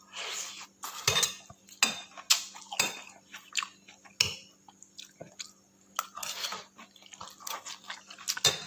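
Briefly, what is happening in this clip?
Metal spoon clinking and scraping against a ceramic plate and soup bowl while eating rice and soup, in short irregular knocks.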